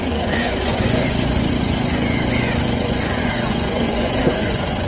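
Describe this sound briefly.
Large knife chopping through yellowfin tuna onto a wooden block.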